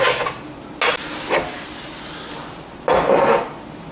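Metal spoon and glass mixing bowl clinking and knocking on a countertop: a few separate clinks, the loudest a little after two and a half seconds in, with a short ring.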